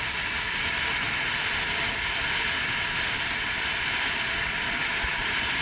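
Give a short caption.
390cc kart engine running at speed through a lap, heard from the kart itself as a steady mechanical drone mixed with wind and road noise.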